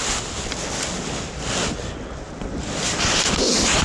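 Wind buffeting the microphone. About three and a half seconds in comes a short burst of rustling with a few sharp clicks, from hands handling the fishing rod and soft swimbait lure.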